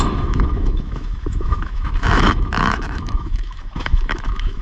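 Engine on a small wooden fishing boat running with a fast, even chugging beat. Two short rushing noises come about halfway through.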